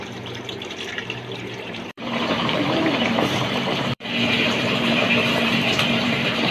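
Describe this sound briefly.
Pot of goat-feet sinigang broth at a vigorous boil: a steady bubbling, hissing water sound with a faint low hum beneath.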